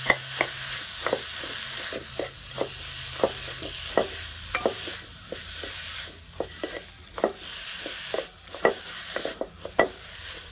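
Leafy greens frying in oil in a metal pan, sizzling steadily, while a metal spoon stirs them and knocks and scrapes against the pan in irregular clinks that come thicker in the second half.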